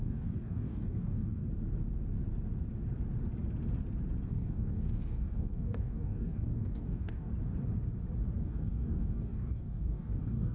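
Airbus A380 take-off and initial climb heard from inside the cabin: a steady low rumble of the engines and rushing air, with a few faint clicks in the middle.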